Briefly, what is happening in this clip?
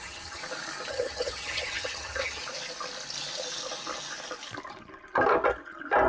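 Kitchen tap running steadily into a ceramic sink as a juicer auger is rinsed under the stream.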